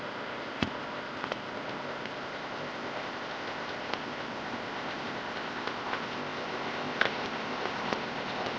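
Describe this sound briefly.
Steady rain falling, with scattered sharp taps of single drops standing out above the hiss.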